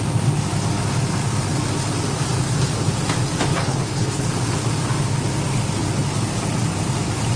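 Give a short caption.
Vegetable washing and peeling machine running loaded with carrots: a steady motor hum under a constant noisy wash of water and tumbling produce.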